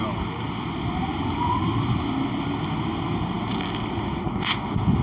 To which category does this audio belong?
Sound effects > Vehicles